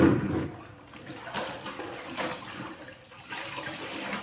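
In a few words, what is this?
water splashing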